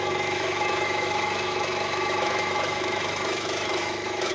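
Central Machinery 16-inch scroll saw running at full speed, its new sharp blade sawing through oak. About four and a half seconds in the cutting noise drops away suddenly as the cut finishes, and the saw keeps running on its own.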